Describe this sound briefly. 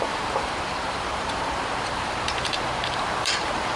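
Mechanical clicks from the action of a Kral Puncher NP-02 PCP air rifle being worked by hand to cock and load it.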